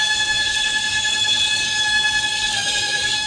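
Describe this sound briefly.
Small electric motor of a Gakken Kaede Drone, a single-blade maple-seed-style model helicopter, spinning its one rotor blade in flight with a steady high whine, the pitch wavering slightly a few times.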